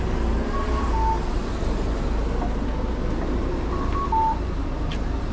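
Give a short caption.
Busy street ambience: a steady low rumble and haze of crowd murmur.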